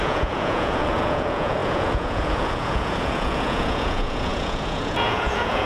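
Vehicle engine and road noise as fire-department vehicles drive off. A small red mini fire truck passes close by, over a steady low rumble. The sound changes abruptly about four and a half seconds in.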